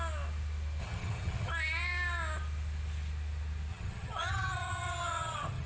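A young tabby cat meowing: the end of one meow at the start, then two long, drawn-out meows about two and a half seconds apart, each rising at the onset and sagging slightly in pitch at the end.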